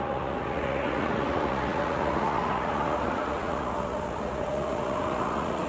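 Steady noise of motorway traffic going by, with a faint hum that slowly rises in pitch.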